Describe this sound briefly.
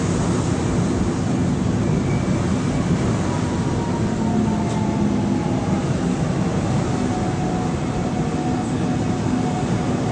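Electric subway train running slowly alongside the platform: steady wheel and track noise with faint motor whines that drift in pitch.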